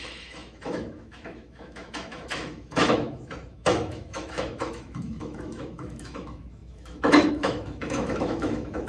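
Irregular metallic scraping, clicking and knocking as a rusty cut-out piece of a 1968 Pontiac Firebird's steel door skin is pried and wiggled loose from the door with a hand tool. There are a few sharper knocks, the loudest about two-thirds of the way through.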